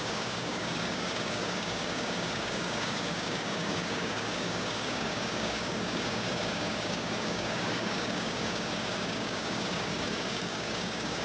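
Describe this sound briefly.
New Holland 28 silage blower running off an Allis-Chalmers 185 tractor's PTO while chopped corn silage pours into it from a forage wagon: a loud, steady rushing din over the tractor engine.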